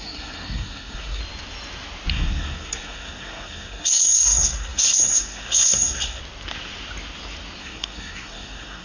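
Rubber squeaky dog toy squeaking in three quick bursts about halfway through as a puppy chews on it, each a high squeal falling in pitch. A few light knocks and a soft thump come before the squeaks.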